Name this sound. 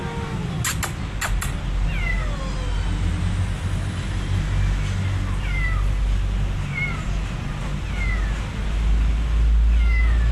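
kitten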